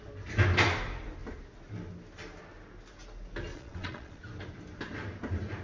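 Rats scrabbling over a glass tank trap and the aluminium beer cans set across its top, giving irregular scrapes, rattles and knocks. The loudest knock comes just under half a second in.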